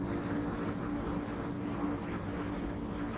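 A steady mechanical drone with a constant low hum, holding level without rising or falling.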